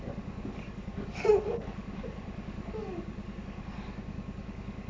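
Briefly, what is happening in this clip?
A few brief, short vocal sounds from small children over a steady low buzzing hum with a fast even pulse.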